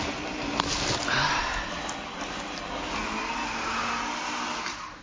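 A handheld power tool running steadily, with a few sharp knocks, until it dies away about four and a half seconds in.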